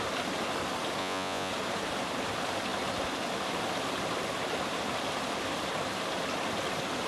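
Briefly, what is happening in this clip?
Steady rushing noise like flowing water, unbroken throughout.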